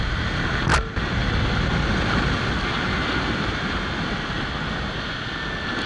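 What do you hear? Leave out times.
Kawasaki Ninja 300's parallel-twin engine running under way, with wind rushing over the microphone.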